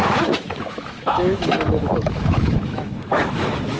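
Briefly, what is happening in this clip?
Wind buffeting the microphone on an open skiff, with knocks and handling noises and short bits of muffled, indistinct talk.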